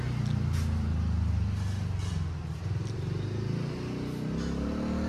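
A motor vehicle's engine running close by: a steady low hum that starts to rise in pitch near the end as it speeds up.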